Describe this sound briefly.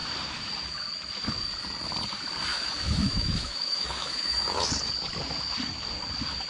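Water trickling and lapping.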